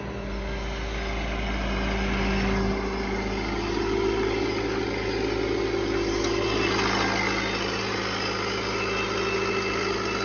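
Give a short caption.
Bobcat T770 compact track loader's Kubota four-cylinder turbo-diesel running steadily.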